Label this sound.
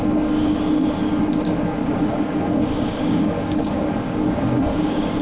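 computer mouse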